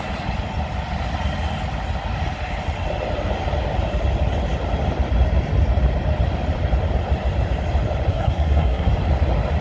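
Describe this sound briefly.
A Union Pacific freight train's tank cars and covered hoppers rolling past on the rails, a steady rumble of wheels on track.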